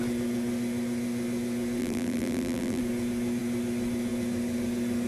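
West Bend stand mixer's electric motor running with a steady hum, its beaters turning through thick banana bread batter in a stainless steel bowl.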